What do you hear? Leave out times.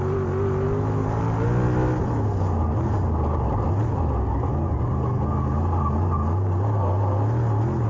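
Dirt late model's V8 engine racing, heard from inside the cockpit.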